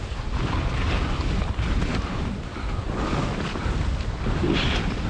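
Wind buffeting the microphone of a camera moving fast downhill on skis, a heavy fluctuating rumble, with swells of skis hissing and scraping over snow near the start and about four and a half seconds in.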